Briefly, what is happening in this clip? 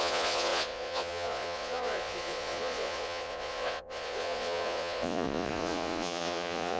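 Mail-sorting-room machinery running with a rapid mechanical clatter over a steady hum.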